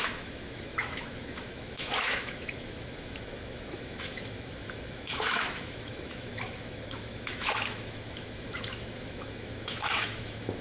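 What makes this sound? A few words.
water balloon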